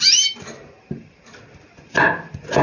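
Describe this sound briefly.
Kitchen knife slicing a peeled potato on a wooden cutting board: the blade knocks on the board in a steady run of strokes.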